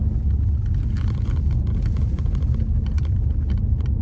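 Steady low rumble of a car driving along the road, heard from inside the cabin: engine and tyre noise.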